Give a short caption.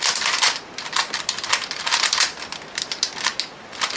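Megaminx twisty puzzle being turned fast by hand.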